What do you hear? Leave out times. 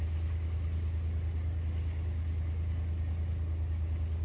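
Boat engine running steadily with a deep, even drone, over a hiss of wind and water.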